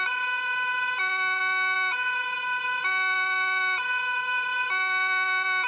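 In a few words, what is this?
siren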